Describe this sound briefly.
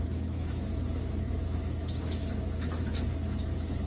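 Steady low machine hum in a workshop.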